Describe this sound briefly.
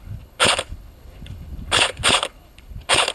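Electric airsoft gun, a CYMA CM.028 AK47, firing single shots.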